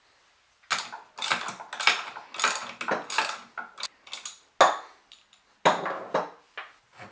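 Steel rods, fittings and hand tools of a Kity 652 mortiser's lever mechanism being worked loose and pulled out by hand: irregular metallic rattling and clinking, with a sharp click about five seconds in.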